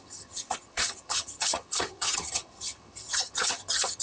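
A deck of oracle cards being shuffled by hand: a faint run of quick, irregular card flicks and riffles, pausing briefly near the end.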